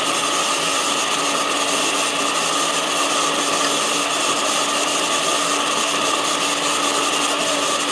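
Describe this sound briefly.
Countertop blender running steadily with its motor whine, mixing a thick peanut cake batter with whole eggs added.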